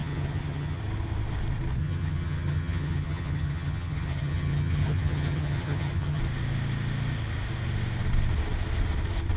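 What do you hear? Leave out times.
Motorcycle engine running under way, its pitch stepping up and down with throttle and gear changes, over a steady rush of wind.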